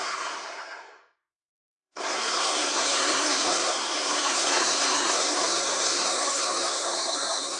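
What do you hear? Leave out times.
GE food processor motor running as it purées softened dried chilies in their soaking liquid.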